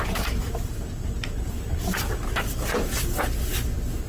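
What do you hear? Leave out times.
A paper score sheet being handled close to the microphone: a handful of short rustles and taps, over a steady low room hum.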